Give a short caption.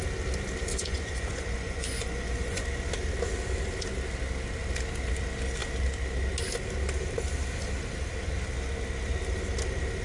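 Car idling, heard inside the cabin as a steady low rumble with a steady hum, with a few small clicks of handling.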